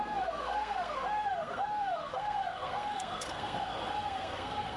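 Siren yelping in a quick repeated rise-and-fall, about two cycles a second, growing fainter after the middle. Two sharp clicks sound a little past three seconds in.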